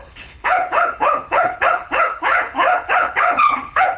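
A dog barking rapidly and repeatedly, about four high-pitched barks a second, each dropping in pitch; the barking resumes after a brief pause at the start.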